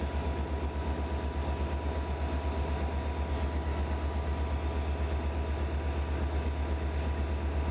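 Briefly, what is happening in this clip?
060-DA diesel locomotive with a Sulzer 12LDA28 engine idling with a steady deep drone.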